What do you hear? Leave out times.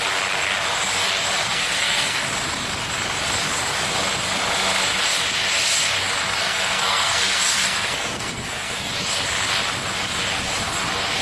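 Air ambulance helicopter running on the ground with its main and tail rotors turning: a steady engine drone and rotor noise with a thin, steady high turbine whine.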